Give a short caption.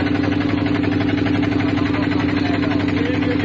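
Engine of a motorised river boat running steadily under way, an even drone with a strong constant hum.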